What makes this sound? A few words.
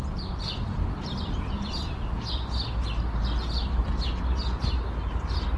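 bird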